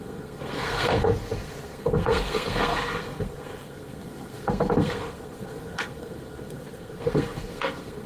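Metal offset spatula clinking and scraping against the sides of a glass baking dish while spreading caramel sauce: several sharp clicks at irregular intervals, with short scrapes between them.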